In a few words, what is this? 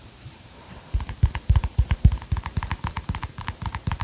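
tapping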